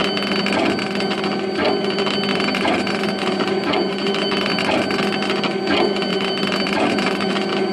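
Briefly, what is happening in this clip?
Laser engraver working on a spotted gum board.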